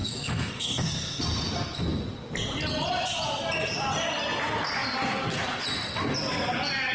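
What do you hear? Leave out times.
Basketball game in a gym: the ball bouncing on the hardwood court amid indistinct voices of players and spectators, echoing in the large hall.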